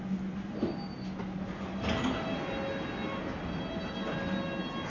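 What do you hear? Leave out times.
A London Underground Metropolitan line train running, heard from inside the carriage: a steady low rumble of wheels and running gear.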